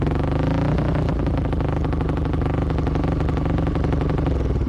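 Modified Yamaha Exciter 65+4 big-bore single-cylinder four-stroke engine revving through an aftermarket exhaust, held at steady high revs, then dropping back about four and a half seconds in. The exhaust is very loud.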